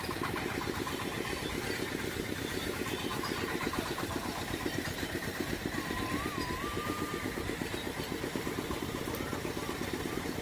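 A motorcycle engine running steadily at low speed, its rapid even firing pulses close by.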